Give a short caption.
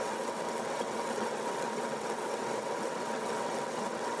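1952 Brown & Sharpe automatic lathe running, turning out small rivets.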